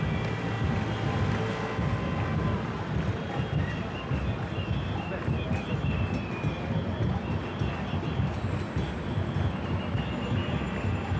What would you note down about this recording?
Roma, Piazzale Flamino, Demonstrators block traffic.